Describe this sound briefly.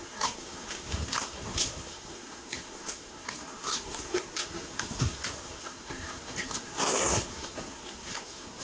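Close-up eating sounds of a man eating watery fermented rice (panta bhat) by hand: many small wet mouth clicks and smacks of chewing, with fingers squishing through the wet rice.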